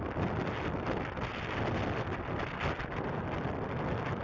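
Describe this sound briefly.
Wind buffeting the microphone over the steady jet-engine noise of an Icelandair Boeing 757 landing.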